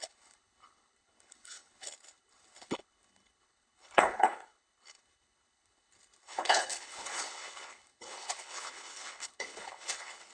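A sharp clink of dishes about four and a half seconds in, then a plastic-gloved hand tossing raw napa cabbage with chili seasoning in a stainless steel bowl: continuous wet rustling of leaves and crinkling of the glove.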